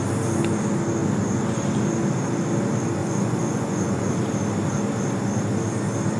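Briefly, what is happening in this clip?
Crickets chirping in an even, pulsing rhythm, faint and high-pitched, over a low steady hum.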